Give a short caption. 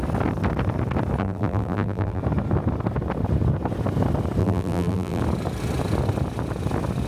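Honda Cub 125 cc single-cylinder motorcycle engine and exhaust running steadily while riding, with wind rushing over the helmet-mounted microphone.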